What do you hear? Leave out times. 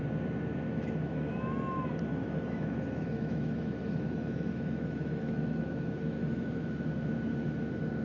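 Steady noise of a Boeing 737-800's CFM56 jet engines heard from inside the cabin, with a steady whine above the rumble.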